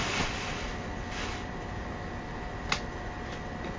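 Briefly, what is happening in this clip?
Mukbang eating noises.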